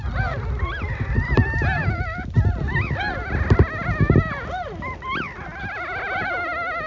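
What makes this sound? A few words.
puppy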